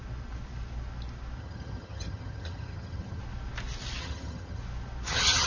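A paper trimmer being used on a strip of cardstock: quiet handling with a few light ticks, then near the end a short scraping rush ending in a click as the blade carriage is pushed along its track to cut.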